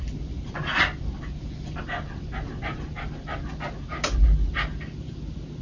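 Shiba Inu panting in quick, short breaths, several a second, with a dull knock about four seconds in.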